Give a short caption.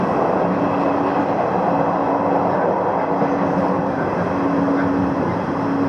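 Electric train running at speed, heard from inside the carriage.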